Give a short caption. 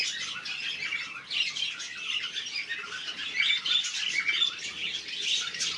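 A flock of budgerigars chattering: a dense, continuous mass of overlapping chirps, warbles and squawks.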